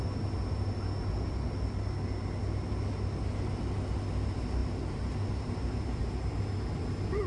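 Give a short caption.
Steady low drone of an ATR 72-500's twin turboprop engines and propellers heard inside the cockpit on final approach.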